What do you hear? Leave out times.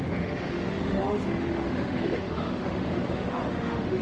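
Minibus driving on a cobblestone road, heard from inside the cabin: a steady low engine and road rumble under people chatting in the background.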